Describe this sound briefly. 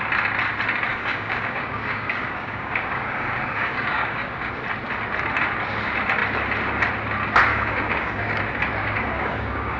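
Shopping cart rolling over a store floor.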